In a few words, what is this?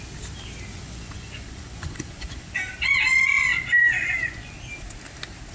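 rooster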